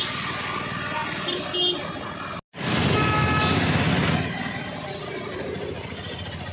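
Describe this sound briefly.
Road noise from inside a moving open-sided auto-rickshaw: a steady low rumble, with short horn toots from traffic.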